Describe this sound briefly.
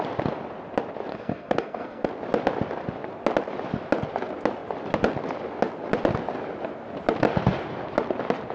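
Aerial fireworks bursting.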